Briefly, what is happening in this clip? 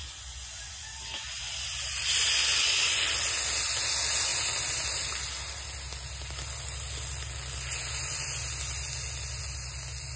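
Food frying in a pan on a cooking fire.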